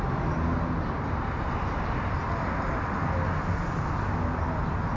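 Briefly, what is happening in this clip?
Road traffic noise from a moving car: steady tyre and road rumble.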